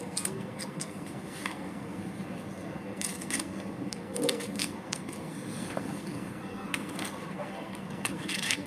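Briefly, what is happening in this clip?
Kitchen knife slitting and cutting fresh green chillies by hand as their seeds are scraped out, giving faint irregular crisp snaps and clicks, with cut pieces dropping into a stainless-steel bowl.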